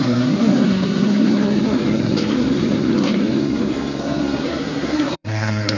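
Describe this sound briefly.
Off-road 4x4 engine running steadily under load.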